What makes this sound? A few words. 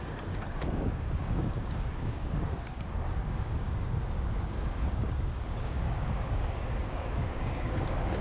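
wind noise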